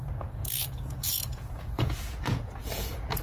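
Chrome GearWrench XL double-box ratcheting wrench being ratcheted in short, quick buzzes of fine clicks. Two sharp metal clinks of the steel wrench knocking against other wrenches a little past one and a half seconds in, the second the loudest.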